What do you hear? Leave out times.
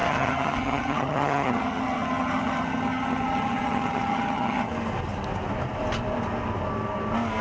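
BMW E36 325i's straight-six engine at racing revs, heard from inside the rally car's cabin. The note climbs steadily through the gears with short dips at each shift.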